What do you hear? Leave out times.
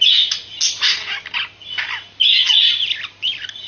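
Two pet budgerigars chirping and warbling in quick runs of short chirps, broken by a couple of brief pauses.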